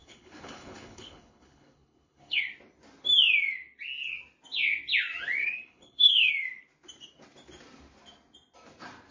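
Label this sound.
songbird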